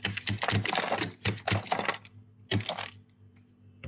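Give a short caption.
Thick freezer frost being scraped off the wall with a white plastic scraper.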